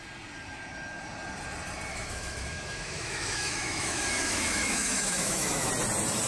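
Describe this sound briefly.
Twin-engine jet airliner on landing approach, flying low overhead.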